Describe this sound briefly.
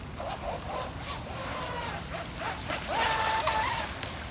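Radio-controlled model boat running on a pond, a high whine from its motor shifting in pitch with the throttle.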